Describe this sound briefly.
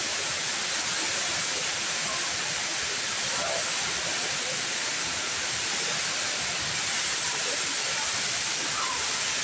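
Steady rushing of a tall indoor waterfall, the Rain Vortex at Jewel Changi, crashing into its pool.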